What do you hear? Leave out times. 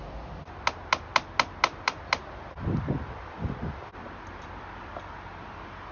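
Hammer tapping a bent steel nail to straighten it.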